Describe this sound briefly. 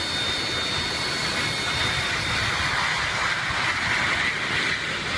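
Jet airliner's engines running on the ground: a loud, steady rushing roar with several high whining tones over it.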